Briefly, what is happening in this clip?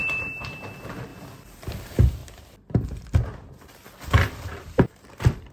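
A series of knocks and thuds from objects being handled.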